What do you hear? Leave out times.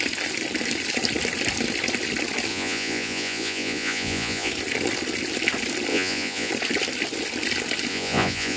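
Steady rush of running water, with a few light knocks now and then.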